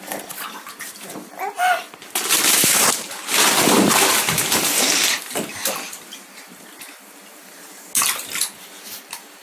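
Bath water splashing as a baby plays in the tub, in two noisy stretches in the first half. Just before them comes a brief baby squeal, and a sharp knock sounds near the end.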